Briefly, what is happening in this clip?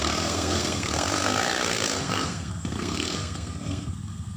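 Dirt bike engine revving, its pitch rising and falling.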